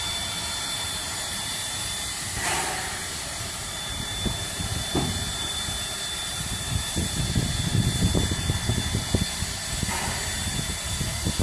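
Steady hiss of steam from the NZR Ab-class steam locomotive No. 608 standing in steam, with irregular low rumbling that builds from about four seconds in as the locomotive is turned on the turntable.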